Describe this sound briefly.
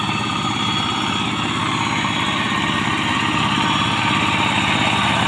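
Yanmar TF single-cylinder diesel engine on a two-wheel hand tractor running steadily under load as its cage wheels churn through a flooded paddy.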